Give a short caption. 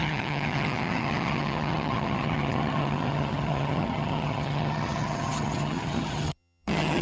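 Street traffic.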